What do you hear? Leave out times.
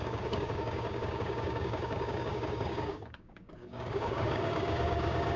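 Small electric sewing machine stitching binding onto a quilted pad.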